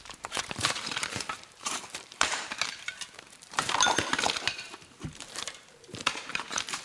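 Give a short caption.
Hoes chopping repeatedly into dry, stony soil: a run of crunching strikes at an uneven pace, with clods and pebbles scattering.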